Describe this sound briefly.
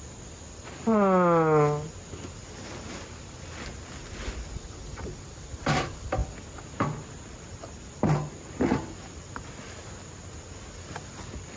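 Crickets chirring steadily.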